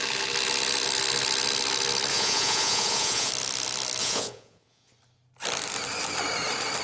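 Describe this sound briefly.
Milwaukee M18 FUEL Gen 3 impact driver boring a large spade bit into wood under heavy load, in five bursts.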